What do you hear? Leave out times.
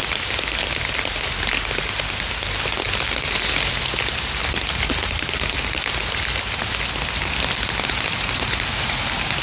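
Steady rain falling, with many sharp drop ticks close by and a low rumble underneath.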